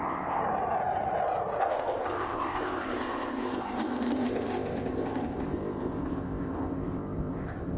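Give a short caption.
A military jet flying overhead.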